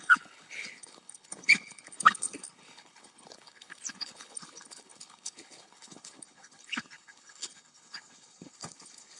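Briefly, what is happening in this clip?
Small dog giving several short, sharp barks, spaced irregularly.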